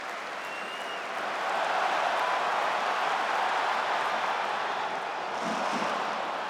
Soundscapes > Other
CRWDReac-SOCCER Millerntor Stadium Crowd Reaction General Ambience 01 PHILIPP FEIT FCSP 29.546 Sound Of Sankt Pauli
Authentic live ambience from FC St. Pauli’s Millerntor Stadium, capturing the vibrant atmosphere of 29,546 enthusiastic fans.
Reaction, Crowd, Atmosphere, Millerntor, Football, Stadium, General, Ambience, SanktPauli, Soccer